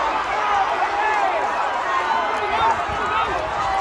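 A large crowd of people talking at once, many voices overlapping in a steady murmur.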